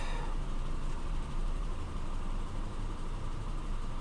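2010 Subaru Forester's flat-four engine idling steadily, heard from inside the cabin as a low, even hum.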